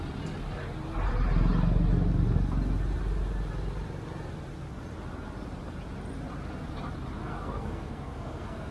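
Ride-along sound on a moving motorcycle in traffic: engine and road noise. A louder low rumble comes in about a second in and lasts about three seconds, then the sound settles to a steady level.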